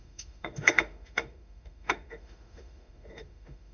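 Metal parts of a lathe-style work-holding chuck clinking and knocking as they are handled and fitted together by hand: a quick pair of sharp clicks about a second in, then single knocks, over a faint steady hum.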